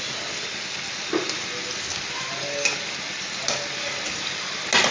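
Chicken kachoris deep-frying in hot oil in a metal wok, a steady sizzle, with a few sharp clicks of a slotted metal spatula against the pan and pastries as they are turned; the loudest click comes near the end.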